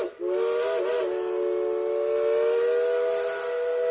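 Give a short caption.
Shay geared steam locomotive whistle blowing a series of long blasts, several tones sounding at once, with short breaks between them. A rush of steam hiss comes just before the first blast.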